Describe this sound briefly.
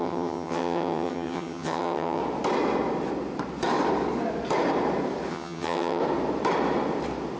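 Tennis balls struck by rackets and bouncing on an indoor hard court during a doubles rally.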